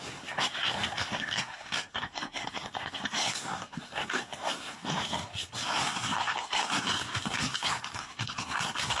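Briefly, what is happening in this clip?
Inflated latex modelling balloon squeaking and rubbing under the hands as it is squeezed and twisted into a heart shape.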